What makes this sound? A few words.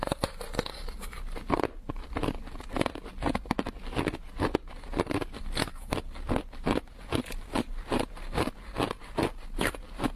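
ice chewing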